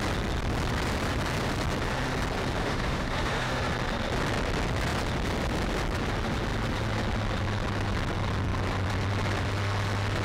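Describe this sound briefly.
BMW K1200R Sport's inline-four engine running steadily at cruising revs.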